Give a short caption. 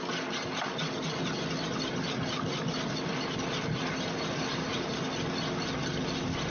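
Metal wire whisk beating thin tomato purée in a mixing bowl: rapid, steady clicking and scraping of the wires against the bowl, blending the sugar, vinegar and spices into the tomato for ketchup.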